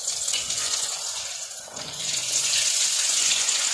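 Besan-battered potato balls deep-frying in hot mustard oil in a steel kadai: a steady sizzle that grows louder about halfway through.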